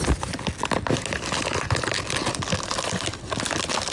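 Plastic treat pouch crinkling and rustling as it is handled, a rapid, irregular run of crackles.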